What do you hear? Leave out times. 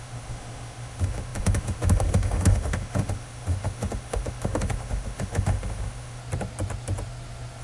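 Typing on a computer keyboard: quick runs of keystrokes in bursts, with short pauses between phrases. A low steady hum lies underneath.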